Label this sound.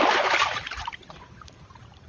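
water splashing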